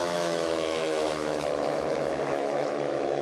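Several speedway motorcycles racing together, their 500 cc single-cylinder methanol engines running hard through a bend. Their overlapping engine notes waver slightly in pitch.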